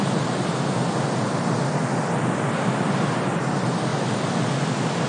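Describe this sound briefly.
Brown noise mixed with white noise: a steady, even hiss with most of its weight in the low middle range, and no pitch, rhythm or change.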